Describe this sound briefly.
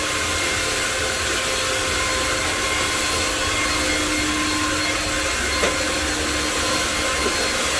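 Steady machine whir and hiss with a held hum tone: the background drone of a supermarket's machinery.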